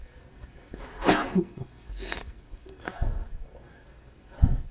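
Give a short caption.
A person sneezing again and again.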